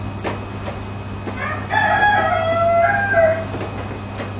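Soft irregular pops as a tobacco pipe is puffed alight. Midway through comes a louder, drawn-out pitched call of about two seconds, like a crow: it rises, then holds and falls slightly.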